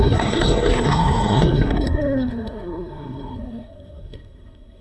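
Electric motor and propeller of an E-flite P-51 Mustang RC model plane running with a steady whine and rush, then cut about two seconds in: the whine falls in pitch and fades as the propeller spins down to a stop around four seconds in.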